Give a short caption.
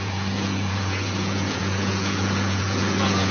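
Single facer corrugated cardboard line running: a steady low machine drone over an even rushing noise, slowly growing louder.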